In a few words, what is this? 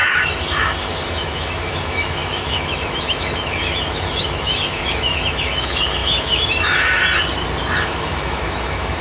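crow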